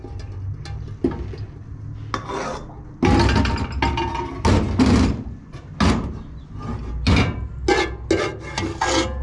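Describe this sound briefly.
Cookware and metal utensils clattering and clinking.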